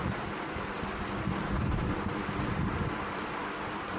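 Steady background hiss with a faint low hum, broken by a few soft, low thuds.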